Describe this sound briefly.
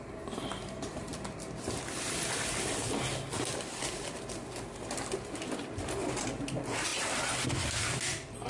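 Cardboard packaging rustling and scraping as a heavy battery is pulled out of its box, with scattered knocks and clicks.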